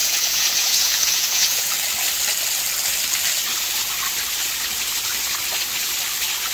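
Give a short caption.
Small waterfall splashing down a rock face, with a fish being rinsed and cleaned by hand in the falling water.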